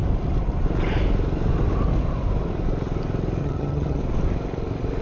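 Motorcycle engine running steadily as the bike is ridden along a paved road, a continuous low rumble.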